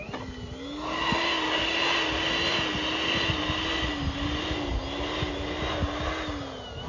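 Small electric air pump running as it inflates a latex balloon: a steady motor hum with rushing air. It spins up about half a second in and winds down with a falling pitch just before the end.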